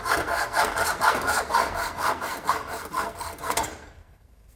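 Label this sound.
hacksaw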